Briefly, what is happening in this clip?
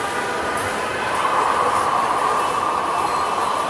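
Busy terminal-hall noise.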